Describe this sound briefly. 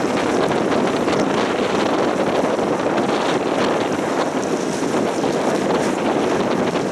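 Electric tram running along its track, heard from inside the car: a steady rumble of wheels on rails with occasional clicks.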